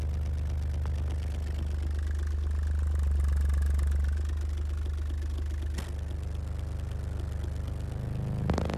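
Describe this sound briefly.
Car subwoofers (Skar 18-inch, Toro 15- and 12-inch drivers) playing deep bass test tones, heard from inside the car.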